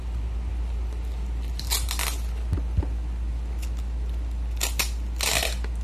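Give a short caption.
Scissors snipping and paper rustling in a few short bursts while a paper craft is cut, over a steady low hum.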